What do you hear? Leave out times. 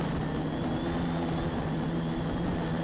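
The quadcopter's four Multistar 2212 920kv brushless motors spinning 10x4.5 propellers, a loud steady buzzing hum over a rushing noise, heard from a camera mounted on the frame.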